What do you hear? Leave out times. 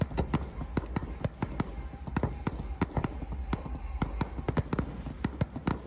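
Aerial fireworks.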